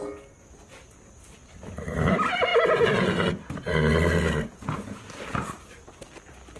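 A horse neighing: a long, wavering whinny about two seconds in, followed by a shorter, lower call.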